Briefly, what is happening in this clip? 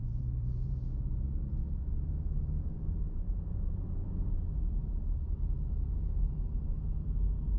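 Toyota Fortuner's 2.7-litre naturally aspirated four-cylinder petrol engine running on the move, with steady road rumble. The engine note climbs and drops back a few times as the six-speed automatic shifts.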